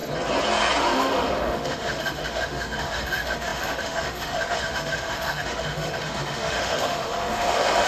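Ford Mustang Mach 1 drag car's V8 running at idle as the car creeps forward out of its burnout smoke, growing louder twice: about half a second in and again near the end.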